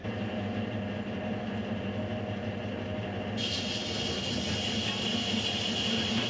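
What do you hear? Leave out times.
A few clicks and knocks from handling the drill press's belt cover and pulleys.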